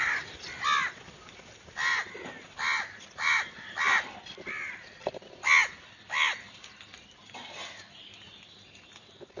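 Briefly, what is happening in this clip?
House crows cawing.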